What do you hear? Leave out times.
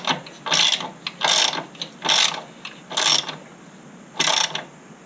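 Socket ratchet wrench clicking in short bursts as it is swung back and forth, tightening a bolt on an ATV plow mount.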